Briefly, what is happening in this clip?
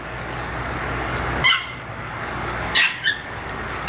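A small dog yapping.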